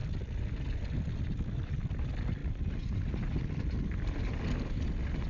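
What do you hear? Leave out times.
Mountain bike riding fast down a dirt singletrack.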